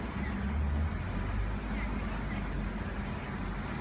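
Urban outdoor ambience: a steady low rumble of road traffic and idling engines, strongest in the first couple of seconds, with a faint murmur of background voices.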